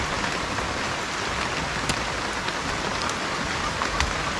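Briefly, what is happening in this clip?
Steady gentle rain falling on dense forest leaves, an even patter with no break.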